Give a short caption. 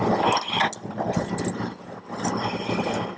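Plastic reagent bottles being handled and slid into the reagent cabinet shelf of a tissue processor: plastic scraping on plastic.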